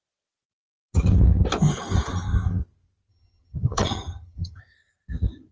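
A man sighing and breathing hard with effort while he works a tight part into place, starting about a second in. Two sharp clicks come from the tool and part, about one and three and a half seconds in.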